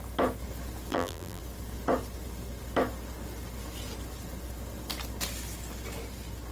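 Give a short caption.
Kitchen knife chopping a block of tofu on a wooden cutting board.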